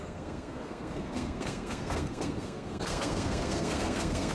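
Narrow-gauge passenger train running along the track: a steady rumble with irregular clicks and clacks of the wheels over the rails, growing louder about three seconds in.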